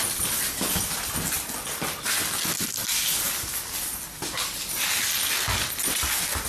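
Two young dogs playing around a football on a tiled floor: quick clicks and scuffles of paws and ball, with a few sharper knocks about two and a half seconds in.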